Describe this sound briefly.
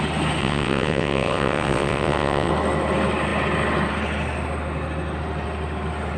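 Turbocharged Isuzu diesel engine of an excavator running steadily, started with a newly fitted starter.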